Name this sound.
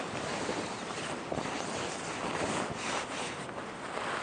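sleeping bag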